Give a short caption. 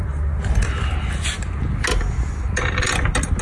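Irregular metallic clicks and rattles of a wrench working the 13 mm bolts that hold a Vespa PX200 seat, over a steady low rumble.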